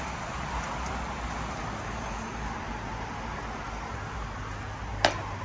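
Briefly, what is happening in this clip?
A 1989 Carrier TECH2000 5-ton, three-phase air conditioner condensing unit running: a steady low hum with the air noise of the condenser fan. A single sharp click sounds late on.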